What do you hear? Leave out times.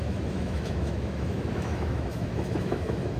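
BNSF freight train rolling past.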